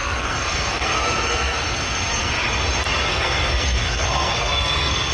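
Steady rushing noise of water pouring into an alligator pool, with a low rumble and a faint high steady whine over it.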